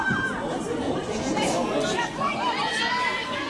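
Several voices shouting and calling out over one another during live play, high-pitched calls standing out from a general chatter, with no clear words.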